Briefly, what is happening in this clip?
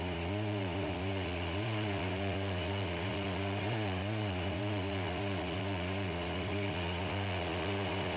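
The DA-100 twin-cylinder two-stroke petrol engine of a 40% scale RC Super Cub float plane running steadily at cruise throttle in flight, with the drone of its spinning propeller, close to an onboard camera.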